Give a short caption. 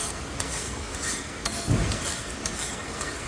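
Hand wire brush scrubbing the weld on a carbon-steel pipe.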